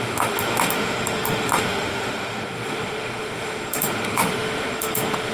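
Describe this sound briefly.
Scattered, irregular clicks of a computer mouse and keyboard, over a faint steady hum.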